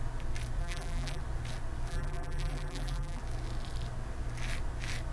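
Gillette Travel Tech double-edge safety razor with a Personna Lab Blue blade scraping through lathered stubble on the neck in a series of short, crisp strokes, over a low steady hum.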